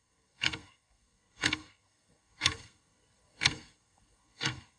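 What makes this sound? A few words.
ticking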